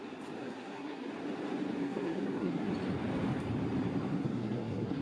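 State Railway of Thailand GEA-class diesel-electric locomotive No. 4540 passing close by, its engine growing louder over the first two seconds. Its passenger coaches follow, rumbling past steadily on the rails.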